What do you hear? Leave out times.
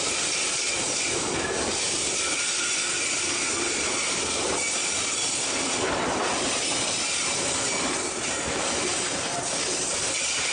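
Long train of loaded coal wagons rolling slowly round a curve, steel wheels squealing and grinding against the rails in a steady, high screech.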